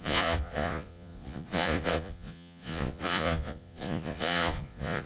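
Hand file in a Stihl file guide rasping across the teeth of a chainsaw chain, in short strokes: about eight or nine, falling roughly in pairs, while the chain is sharpened.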